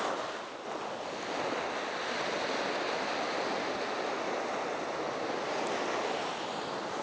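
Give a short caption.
Small ocean waves breaking and washing up the sand.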